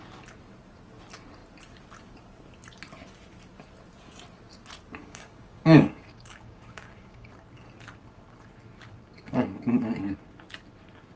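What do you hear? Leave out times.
Close-up chewing of a slice of Domino's double pepperoni, double cheese pizza: steady wet mouth clicks and smacks, with a few louder bites or mouth sounds.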